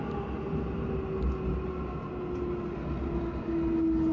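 Airport Railroad express electric train running underground and slowing as it nears Seoul Station, its motor whine falling steadily in pitch and growing louder near the end, with a few faint clicks from the track.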